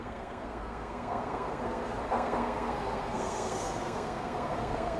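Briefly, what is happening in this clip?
Los Angeles Metro Red Line subway train pulling into an underground station.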